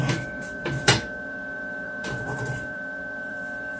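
Two sharp clicks, about a third of a second and about a second in, as a Magnum MagnaSine inverter system is switched on. Under them runs a faint, steady, high electrical whine and hum.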